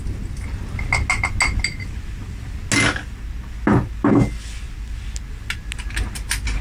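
Peppercorns clinking as they are poured from a small bowl into a wooden pepper mill, a quick run of ringing clinks, then three louder knocks as the bowl and mill are put down on the workbench, and scattered small ticks of loose peppercorns near the end.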